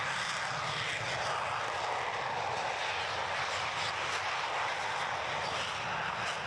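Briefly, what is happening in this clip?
Several Aermacchi MB-339 jet trainers running their engines on the ground: a steady, dense jet noise with a thin high whine held on top.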